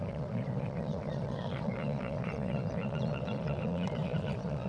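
A steady chorus of many small animal calls, with short higher calls scattered through it.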